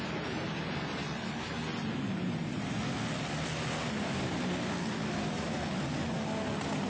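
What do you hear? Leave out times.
Flat-track racing motorcycles running hard around an indoor track: a loud, steady engine noise with pitches that waver up and down as the bikes circulate.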